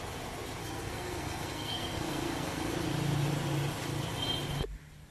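Motor vehicle engine and road-traffic noise, a steady rumble that swells around three seconds in and cuts off abruptly near the end.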